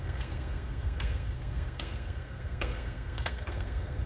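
A few short, light clicks and crackles, the sharpest about three and a half seconds in, over a steady low rumble.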